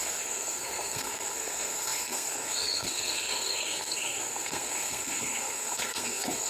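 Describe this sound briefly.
Steady high-pitched drone of insects such as crickets, with short groups of quick chirps now and then and a few faint clicks.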